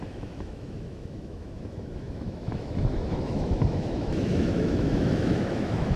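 Ocean surf breaking and washing up a sandy beach, with wind buffeting the microphone; the wash grows louder about two and a half seconds in.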